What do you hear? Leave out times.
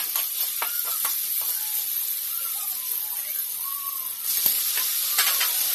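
Carrots, garlic and tomatoes sizzling in hot oil in a wok as they are stir-fried with a spatula.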